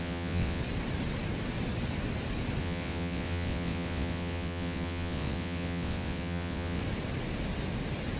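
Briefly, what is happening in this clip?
Swollen, muddy floodwater rushing over a low weir, a steady, unbroken rushing noise.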